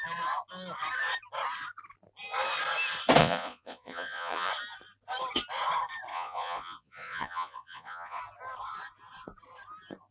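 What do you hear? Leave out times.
Geese honking and cackling as a flock, in bursts with short gaps.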